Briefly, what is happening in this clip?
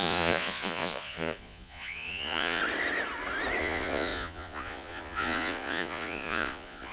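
Electric RC car motor whining, its pitch rising and falling in several runs as the throttle is worked, with tyres crunching over gravel.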